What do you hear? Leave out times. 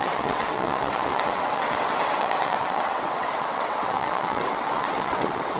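Express passenger train hauled by a WAP-4 electric locomotive passing at speed: a rumble of approaching trains.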